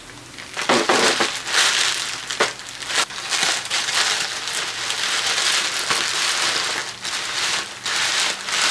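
Plastic bubble wrap crinkling and rustling as it is handled and unwrapped from a doll, starting about half a second in after a brief quiet stretch.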